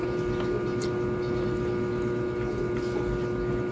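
Steady background hum with a few faint, scattered clicks.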